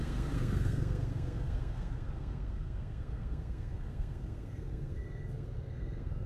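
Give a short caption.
Street traffic, mostly motorbikes and cars passing.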